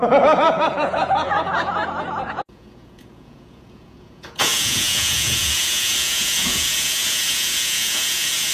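A cat meowing in a long, wavering cry for about two seconds. Then, about four and a half seconds in, an electric pressure rice cooker vents steam with a loud, steady hiss that cuts off abruptly near the end.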